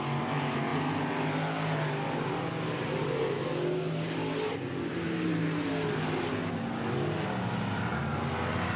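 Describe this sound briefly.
A pack of dirt-track street stock race cars running at speed, several engines overlapping, rising and falling in pitch as the cars rev out of the turns and pass by.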